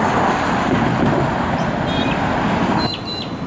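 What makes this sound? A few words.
road traffic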